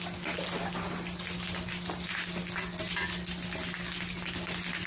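Water spraying from a hose onto and into the cast-iron block of a 7.3 Powerstroke diesel, a steady hiss broken by irregular splashes as the block is rinsed. A steady low hum runs beneath it.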